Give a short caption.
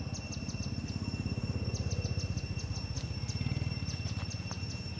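Outdoor ambience: repeated trains of rapid, high-pitched chirps over a steady high whine.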